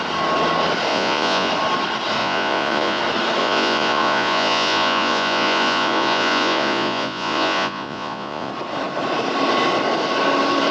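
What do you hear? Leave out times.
Jet airliner engine noise from a Boeing 737-700's CFM56-7B turbofans as it taxis onto the runway and starts its takeoff roll.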